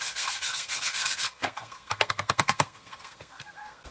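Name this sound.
sandpaper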